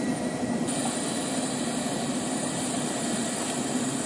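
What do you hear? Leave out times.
Jet turbine noise on a flight line: a steady rumble with a constant high whine.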